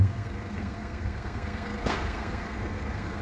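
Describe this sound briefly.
City bus engine idling steadily at a stop.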